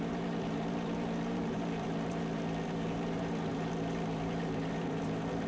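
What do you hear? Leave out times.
Aston Martin One-77's 7.3-litre V12 idling loudly and steadily just after being started, its pitch holding even.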